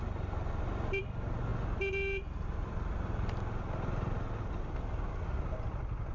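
Motorcycle riding along with a steady engine and road rumble, and a horn tooting twice: a short toot about a second in and a longer one about a second later.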